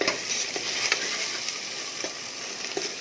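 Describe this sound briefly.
Sliced onions and green chillies sizzling in hot oil in a pot as a spoon stirs them, with frequent sharp clicks of the spoon scraping and knocking against the pot. The onions are fried through.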